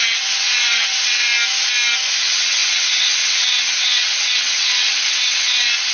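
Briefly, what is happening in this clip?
Angle grinder with a sanding disc running against the steel of a knife blade forged from a disc brake: a steady motor whine over a grinding hiss.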